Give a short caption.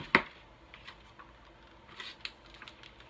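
Snack packages being rummaged out of a cardboard box.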